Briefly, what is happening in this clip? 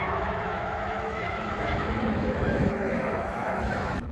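Trackside sound of stock cars racing round an oval, engines running, mixed with the indistinct chatter of spectators close to the microphone.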